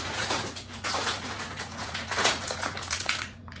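Plastic wrapper of an ice-pole multipack crinkling and rustling as it is handled and picked up, dying away shortly before the end.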